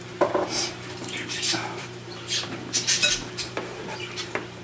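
Small metal parts and a cord being handled against a flat-panel TV's sheet-metal back chassis: scattered light clinks and clicks, with a brief scraping rustle about three seconds in.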